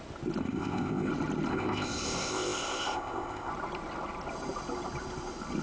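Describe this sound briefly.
A scuba diver breathing through a regulator, heard underwater: about five breath cycles, each a rush of exhaled bubbles and a short hiss from the regulator.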